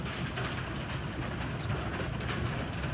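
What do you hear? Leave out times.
Heavy rain mixed with hail falling on a wooden deck and yard: a dense, steady hiss crowded with many small sharp ticks of hailstones striking the boards.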